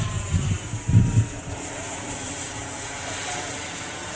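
Radio-controlled model airplane engine running steadily overhead: a hissing drone with several pitched tones that drift slowly. A couple of low thumps come about a second in.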